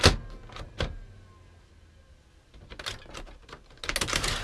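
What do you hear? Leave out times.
Motorhome roof-vent fan motor running.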